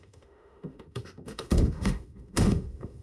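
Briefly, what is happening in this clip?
Clicks and knocks of an interior door being handled and opened.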